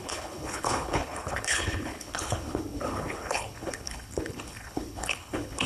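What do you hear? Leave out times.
Close-up eating of crisp deep-fried puris with potato curry: pieces torn off by hand and chewed, giving irregular crunches and crackles throughout.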